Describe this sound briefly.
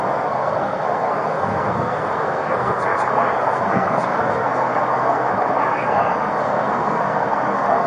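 Steady outdoor background noise at a roadside emergency scene, with faint distant voices under it.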